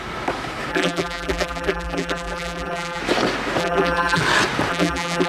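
A new MANN CUK 1919 cabin filter being handled with its cardboard box: scattered taps and clicks, and a brief sliding rustle about three and a half to four and a half seconds in as the filter is drawn out of the box.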